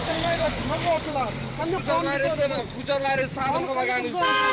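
Men talking loudly at a roadside, with a short car horn toot about four seconds in, followed by laughter.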